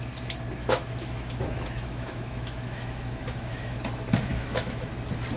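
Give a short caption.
A few sharp taps and knocks as wet opaleye are handled and laid on a plastic measuring tray, over a steady low hum.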